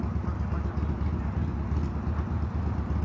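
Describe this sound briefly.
Jet engines of a Boeing 777 rolling along the runway.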